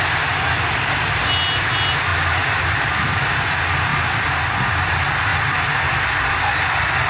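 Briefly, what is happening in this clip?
Shantui DH17C2 bulldozer's diesel engine running steadily with a low rumble while it pushes dirt, other heavy machinery working alongside.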